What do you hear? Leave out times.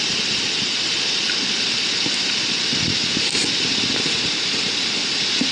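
Steady high-pitched insect chorus, a hiss of crickets.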